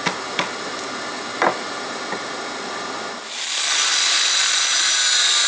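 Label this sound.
angle grinder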